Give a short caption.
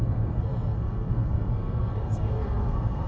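Steady low rumble of road and engine noise inside a moving car's cabin, with a few short stretches of talk.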